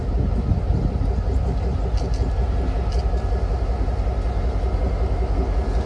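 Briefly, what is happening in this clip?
A diesel locomotive approaches and passes close by, its engine running loud and steady.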